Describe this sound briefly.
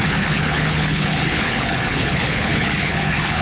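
Engine and vacuum pump of a septic pumping truck running steadily while sucking out a septic tank through the hose.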